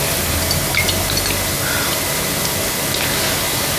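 A few faint clicks and taps from a drinking glass of salt water being handled, over low steady room hiss.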